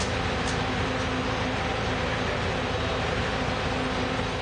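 Transit vehicles running steadily: an even rush with a constant low hum, and two brief high hisses about half a second apart near the start.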